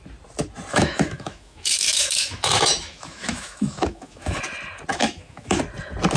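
A cardboard doll box with a plastic window being handled and opened: a run of light clicks, taps and crinkly rustles, busiest about two to three seconds in.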